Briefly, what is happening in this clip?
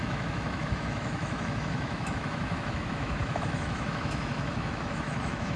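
Mercedes-Benz Citaro city bus idling at a stop, its engine running steadily.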